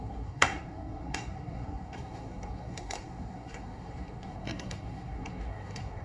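Scattered sharp clicks and taps of hands and a hand tool working on the ATV's hoses and plastic parts. The loudest click comes about half a second in and another a little over a second in, with fainter ticks after, over a low steady hum.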